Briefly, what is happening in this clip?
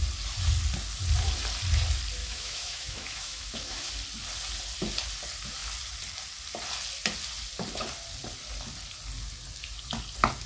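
Cauliflower and potato pieces sizzling steadily in hot oil in a frying pan, with a wooden spatula scraping and clicking against the pan as they are stirred.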